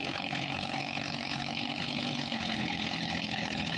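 Swaraj 855 tractor's three-cylinder diesel engine working under heavy load, hauling a loaded trolley through deep sand. Its revs sag about two and a half seconds in, then hold steady at a lower pitch.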